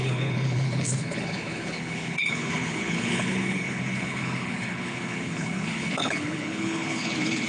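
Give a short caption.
A car driving, heard from inside the cabin: steady engine and road noise.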